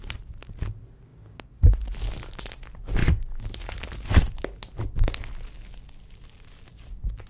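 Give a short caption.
Hands kneading, stretching and folding slime with makeup and glitter mixed in: irregular sticky crackling, squishing and tearing sounds.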